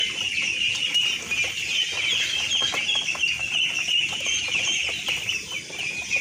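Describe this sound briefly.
A flock of two-week-old ducklings peeping nonstop, many high, thin calls overlapping into one continuous chorus.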